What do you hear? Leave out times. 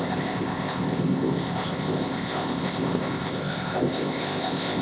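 Steady rush and rumble of a car ferry under way, its engines and churning wake, with wind buffeting the microphone.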